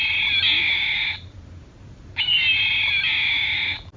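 Wild Republic Audubon Birds red-tailed hawk plush toy playing its recorded red-tailed hawk scream through its small built-in speaker, twice, each call about a second and a half long and cutting off sharply.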